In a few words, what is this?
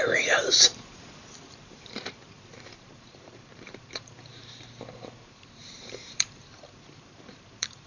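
chewing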